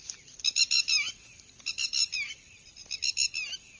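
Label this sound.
bird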